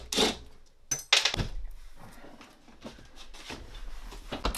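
Knocks and clatter of a flat-screen TV being handled and lifted off its metal wall-mount bracket: a few sharp knocks, the loudest about one and a half seconds in and another near the end, with quieter rubbing and scraping between.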